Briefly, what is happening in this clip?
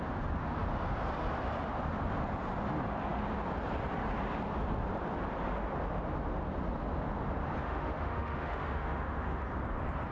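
Steady road traffic noise from cars driving on a multi-lane road below a footbridge, with a continuous low rumble.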